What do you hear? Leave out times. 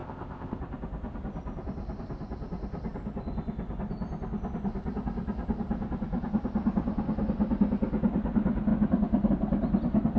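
Mainline diesel locomotive approaching and passing close with its coaches, its engine running and the wheels clattering over the rail joints.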